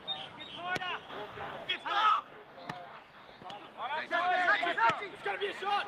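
Shouting voices of players and spectators on an outdoor football pitch, rising and falling in several calls, with two sharp thuds of the football being kicked, about half a second in and about two and a half seconds in.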